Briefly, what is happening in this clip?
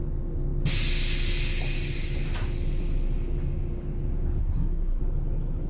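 Stationary JR 107 series electric train idling with a steady hum and rumble from its equipment.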